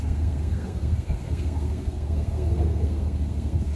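Marine engine running steadily with a deep, even drone.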